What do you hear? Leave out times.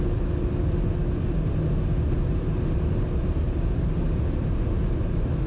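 Steady drone of engine, wind and tyre noise inside the cabin of a BMW 530d xDrive Touring (F11).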